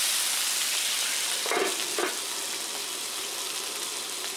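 Water squirted onto a hot flat-top griddle sizzling and hissing into steam around diced potatoes, loudest at first and easing off. About two seconds in there are two brief clatters as a steamer dome is set down over the potatoes, and the sizzle goes on under it.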